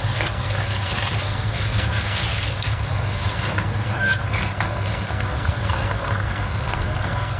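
Chopped onions frying in butter in a steel pot, a steady sizzle with many small crackles and pops, over a low steady hum.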